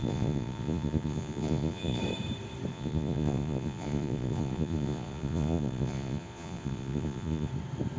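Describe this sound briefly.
Continuous loud mechanical rumble with a steady hum running underneath, like machinery running.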